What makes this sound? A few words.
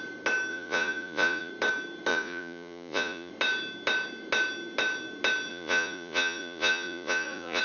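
hammer and anvil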